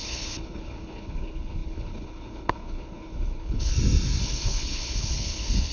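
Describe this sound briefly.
Air-powered gravity-feed paint spray gun hissing as it sprays touch-up paint, in three bursts.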